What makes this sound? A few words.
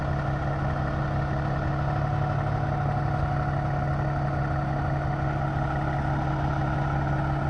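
truck engine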